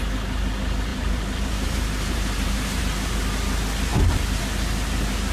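A hill myna gives one short arching call right at the start, over a steady low hum. A single dull thump comes about four seconds in.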